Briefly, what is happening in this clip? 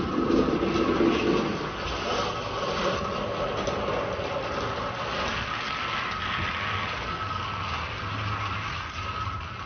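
Battery-powered motorized Thomas toy engine running by itself around plastic track: a steady high-pitched motor whine with the rattle of its wheels on the plastic rails.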